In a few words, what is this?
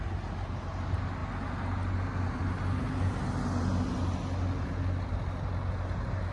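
diesel engine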